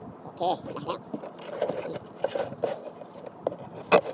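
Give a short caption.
A knife cutting a plastic jerry can: irregular scraping and sawing strokes mixed with many sharp clicks and knocks.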